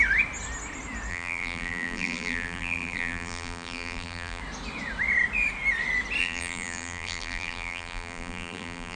A Serrières en allant vers la via Rhôna passage de jeunes cyclistes en écoutant les merles.